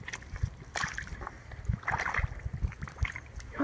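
Feet squelching and splashing in wet creek mud, as several separate squelches.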